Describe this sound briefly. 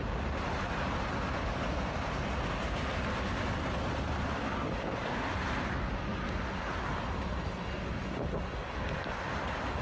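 Freight train of boxcars and covered hoppers rolling steadily past on the track.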